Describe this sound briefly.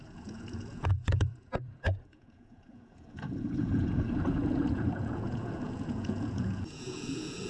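Scuba diver breathing through a regulator, heard underwater through the camera housing: about three breaths, each a short hiss on the inhale and a longer low bubbling on the exhale.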